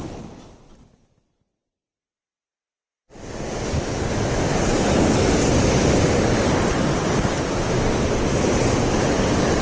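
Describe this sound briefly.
Ocean surf breaking and washing over rocks, with wind on the microphone.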